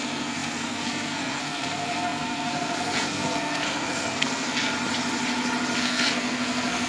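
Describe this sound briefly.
A car engine idling steadily.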